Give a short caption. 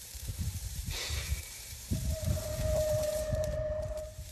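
Hot steel horseshoe pressed against a horse's hoof in hot shoeing, the hoof horn hissing and sizzling as it burns.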